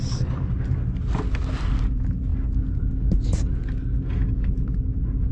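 Fish tape being pushed up inside a wall cavity: faint scraping and rustling handling noises over a steady low rumble, with one sharp click a little over two and a half seconds in.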